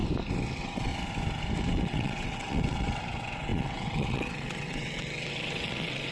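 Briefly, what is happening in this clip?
An engine running steadily with an even low hum.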